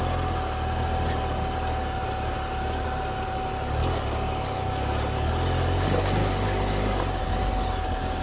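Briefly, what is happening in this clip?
Triumph Explorer XCa's inline three-cylinder engine running at low, varying throttle as the adventure bike is ridden slowly along a rough dirt forest track.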